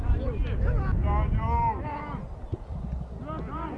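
Footballers' voices shouting and calling on an open pitch, celebrating a goal, over a steady low rumble of wind on the microphone.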